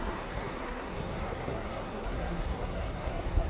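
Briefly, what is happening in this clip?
Ocean surf breaking on a beach, a steady rush of noise, with strong wind blowing over the microphone.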